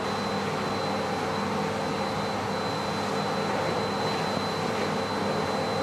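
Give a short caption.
Bosch BGS21X320 bagless cylinder vacuum cleaner running steadily, a high motor whine over the rush of air as it cleans a hard floor.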